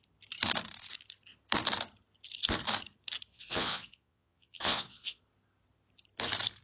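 Australian cupronickel 50-cent coins dropped one at a time onto a pile of coins, each landing with a sharp metallic clink. About seven clinks come roughly one a second, with a longer pause near the end.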